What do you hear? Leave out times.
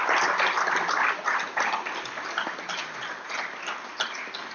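Audience applauding.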